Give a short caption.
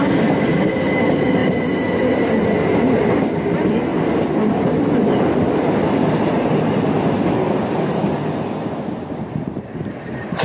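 c2c Class 357 Electrostar electric multiple unit passing close at speed.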